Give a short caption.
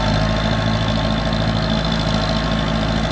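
Massey Ferguson 185 tractor's four-cylinder diesel engine running steadily under load as it works through a flooded paddy field.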